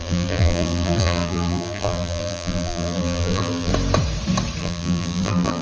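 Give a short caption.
Chopped onion and chicken pieces sizzling as they fry in oil in a metal pot while being stirred, with repeated knocks of the stirring utensil against the pot.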